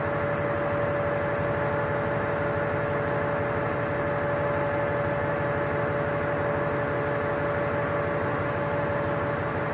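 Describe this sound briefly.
Steady drone of an anchored ship's running machinery: a constant hum with a high steady tone over an even rushing noise.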